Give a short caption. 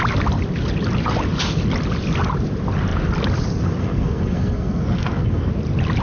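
Small wavelets lapping on a sandy beach at the edge of a calm sea: many small, irregular splashes and trickles over a steady low rumble.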